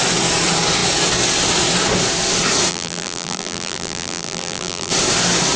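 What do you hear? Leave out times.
Steady airy hiss.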